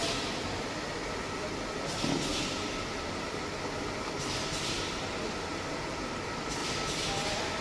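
Garlic peeling machine running with a steady mechanical rumble, and a hiss that swells and fades about every two seconds.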